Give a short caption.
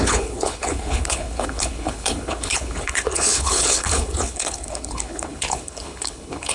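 Close-miked mouth sounds of pork curry and rice eaten by hand: wet chewing and biting, with many irregular little clicks throughout and a few louder bites.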